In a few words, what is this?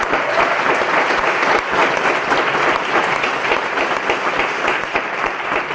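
audience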